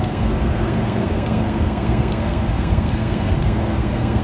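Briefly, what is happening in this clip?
Computer mouse button clicking, about eight sharp clicks at irregular spacing, each click starting or ending a drawn stroke. A low steady hum runs underneath.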